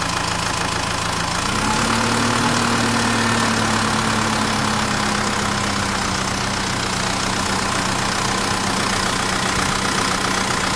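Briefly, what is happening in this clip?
A vehicle engine running steadily at idle.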